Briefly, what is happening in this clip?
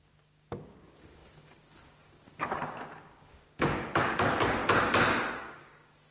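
A mallet knocking the glued top rail of a wooden chair back down onto its legs and slats during reassembly.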